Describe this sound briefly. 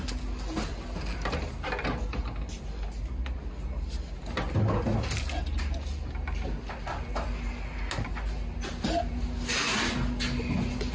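Clicks, knocks and rubbing from an industrial sewing machine head being handled and adjusted by hand.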